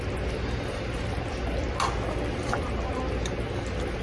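A metal spoon stirring through vegetables and broth in a steel pot, with a light clink against the pot about two seconds in and a fainter one shortly after, over a low steady hum.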